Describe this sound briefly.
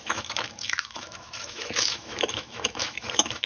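Close-miked eating sounds: crunchy chewing and biting.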